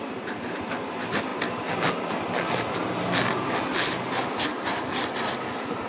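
A knife cutting a lemon in half, with a run of light, irregular clicks and scrapes as the blade works through it.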